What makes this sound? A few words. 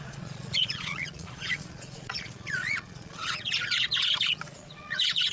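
budgerigar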